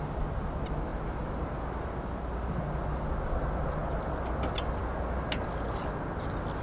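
Boeing 767-300 jetliner on final approach, its engines a steady distant rush with a low rumble. A few faint clicks sound about two-thirds of the way through.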